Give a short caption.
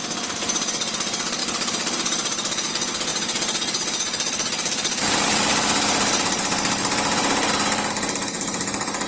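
Jackhammer breaking up concrete.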